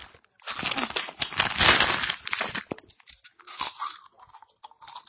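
A plastic snack bag crinkling and rustling close to the microphone while crisp chips are crunched, eaten fast by the handful. The noise comes in several loud bursts, longest in the first half, with a quieter stretch past the middle.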